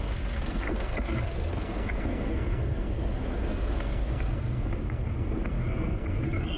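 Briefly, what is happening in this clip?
Steady loud rumble of wind and road noise on the microphone of a camera riding a moving bicycle through city street traffic.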